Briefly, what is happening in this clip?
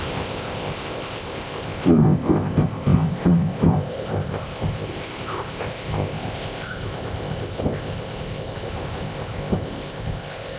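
Steady hiss of steam escaping from a Pm36 Pacific steam locomotive standing on a turntable.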